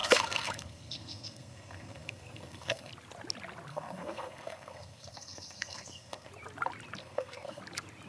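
A released bass splashing as it kicks away from the side of a kayak, loud and brief at the start. After it, quiet water with small drips and knocks from the kayak and paddle, and a short high bird trill about halfway through.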